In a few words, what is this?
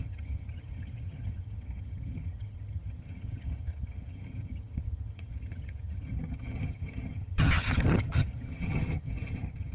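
canoe paddle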